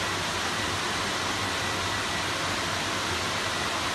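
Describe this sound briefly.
Automatic tunnel car wash running: water jets spraying and rotating cloth brushes scrubbing a car, a loud, steady rushing hiss with a faint, thin, steady whine over it.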